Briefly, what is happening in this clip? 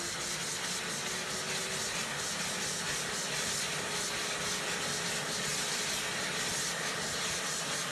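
Eureka Forbes WD-X2 wet-and-dry vacuum cleaner running with a steady whine, its brush nozzle scrubbing and clicking over rough mosaic stone.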